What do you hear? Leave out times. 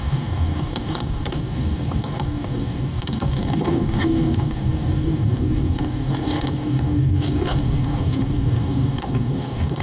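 Small irregular clicks and scratching of plastic instrument-cluster parts from a Ford Focus mk2 being handled and fitted back together.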